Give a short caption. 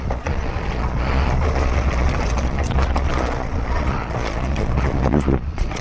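Downhill mountain bike ridden fast down a dirt trail, heard from a GoPro on the bike or rider: steady wind rush on the microphone and tyre rumble, with frequent knocks and rattles as the bike hits bumps and roots.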